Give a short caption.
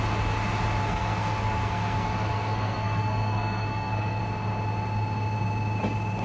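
Meitetsu electric trains, a 2000 series μSKY unit in front, running slowly through a station: a steady low rumble with a constant thin electric whine.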